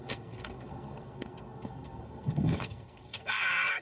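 Vehicle engine running with a steady low hum. There is a heavy thump about two and a half seconds in, and a loud, high-pitched sound lasting about half a second near the end.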